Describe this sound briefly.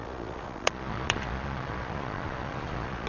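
Five or six sharp cracks of a baseball being struck and caught at uneven intervals.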